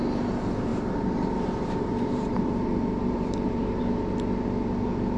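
Steady mechanical hum of the mobile grooming van's running equipment, with several fixed tones in it. A few faint clicks in the second half match dog nail clippers cutting.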